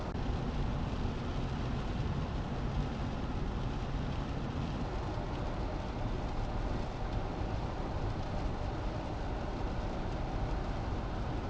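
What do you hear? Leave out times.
Steady road noise inside a moving van's cabin at highway speed: a low rumble of engine and tyres under an even hiss.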